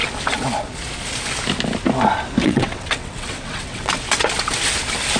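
Handling noises while bringing in a heavy hooked crucian carp: a run of scattered sharp clicks and knocks with brief rustling, and a short vocal sound just under three seconds in.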